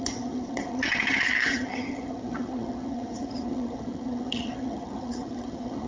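Plastic Play-Doh tub being handled: a brief rapid rattling scrape of plastic about a second in and a few soft clicks, over a steady low hum.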